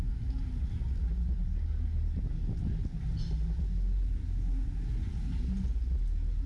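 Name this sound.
traffic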